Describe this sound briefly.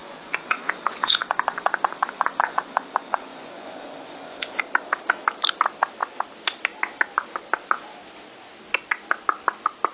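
Blue Indian ringneck parakeet chattering in courtship display.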